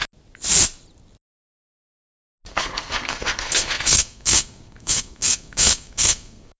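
A quick rattle of ticks, then one short hiss. About three seconds later the rattle comes again and gives way to seven short, sharp hisses in a row.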